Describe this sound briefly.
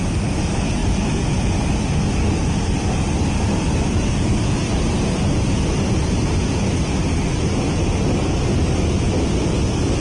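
Water discharging in bulk through Tarbela Dam's spillways and tunnels: a loud, steady rush with a deep rumble, unchanging throughout.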